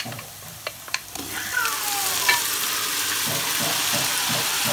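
A few light clicks in the pan, then boiled breadfruit pieces are tipped from a steel pot into a hot non-stick wok of frying onion, garlic and chilli, setting off a loud sizzle about one and a half seconds in that keeps going. A brief falling squeak sounds as the pieces go in.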